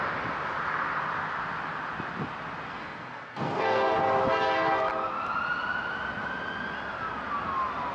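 Steady running noise of a diesel freight train pulling away. About three and a half seconds in comes a short blast of a horn. After it a siren wails slowly, rising and then falling in pitch.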